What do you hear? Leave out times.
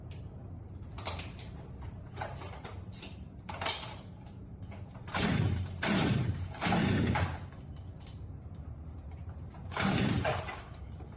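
Stihl MS 250 two-stroke chainsaw being pull-started again and again: about twenty short cranking rasps of the starter cord, often two or three in quick succession, and the engine never catches and runs.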